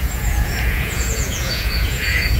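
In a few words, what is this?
bird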